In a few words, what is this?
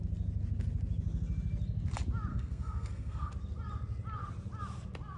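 bird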